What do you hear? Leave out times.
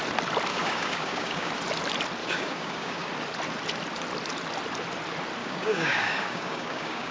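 Shallow, rocky stream running over stones and small falls.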